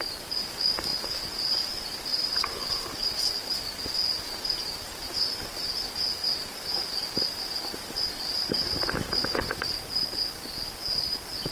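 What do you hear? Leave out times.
Cricket chirping: a steady, high-pitched, pulsing trill with no breaks, and a few brief clicks and scrapes over it.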